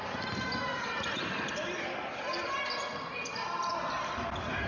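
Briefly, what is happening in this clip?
A basketball bouncing on a hardwood gym floor during live play.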